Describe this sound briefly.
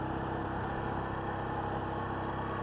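2018 Yamaha Kodiak 450 ATV's single-cylinder engine running steadily as the quad is ridden along.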